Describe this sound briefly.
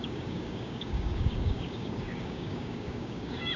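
Scattered short bird chirps and calls over a steady outdoor background hiss.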